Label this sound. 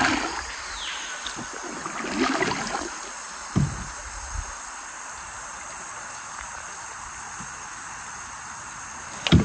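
kayak paddle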